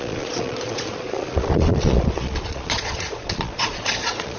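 A small parcel being opened by hand: packaging rustling and being handled, with a louder low thump about one and a half seconds in, then a run of short, sharp crackles.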